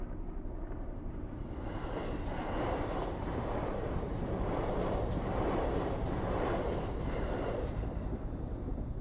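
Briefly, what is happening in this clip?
Freight train of tank wagons rolling through a level crossing while the crossing's warning bell rings.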